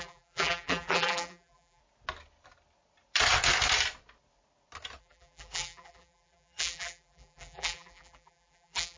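Hard plastic toy fire-truck parts being handled and fitted together: bursts of clicks, knocks and rattles, the loudest clatter about three and a half seconds in, then single sharper clicks every second or so.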